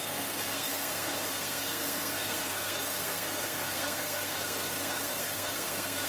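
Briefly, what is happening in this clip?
AMC 1500H crankshaft grinder's wheel grinding a main journal of a 305 Chevrolet crankshaft under coolant, a steady grinding hiss of the finishing cut to final size.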